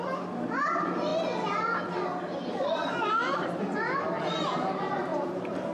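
Many children's voices chattering and calling out at once, over a steady low hum.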